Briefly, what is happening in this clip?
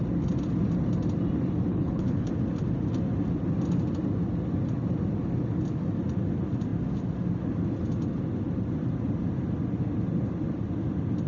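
Cabin noise of an Airbus A320-family airliner landing, heard inside at the window: a steady engine and airflow rumble.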